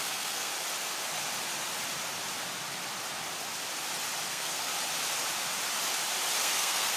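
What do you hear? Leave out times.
Heavy rain pouring down in a thunderstorm downpour, a steady rushing that swells a little a couple of times.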